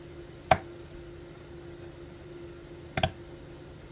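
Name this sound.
carving tool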